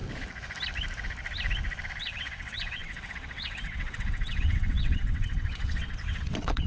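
A bird calling over and over, a short dipping call roughly once a second, over low wind rumble on the microphone and a steady high buzz. One sharp click near the end.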